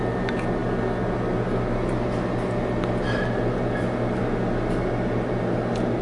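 Steady mechanical hum and whir of a room's air handling, with a few faint light clicks.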